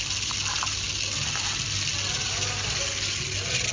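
Fine play granules pouring from a scoop into a plastic sand-wheel toy's funnel: a steady hissing trickle that stops shortly before the end.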